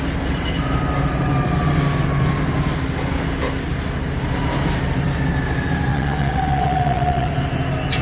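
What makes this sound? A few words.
bus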